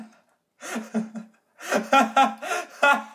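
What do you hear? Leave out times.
A young man laughing loudly in several bursts.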